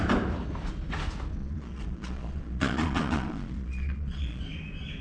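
A few shuffling, rustling bursts, then from about four seconds in a quick run of short, high chirps from small animals in the dark room.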